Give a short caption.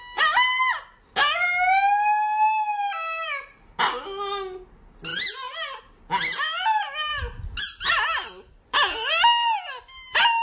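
A husky-type puppy howling and yipping in a run of about a dozen high, wavering calls.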